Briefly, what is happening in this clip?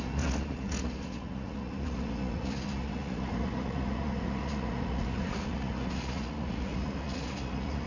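Cabin sound of a 2003 MAN NG 313 articulated bus, its horizontal six-cylinder diesel running steadily.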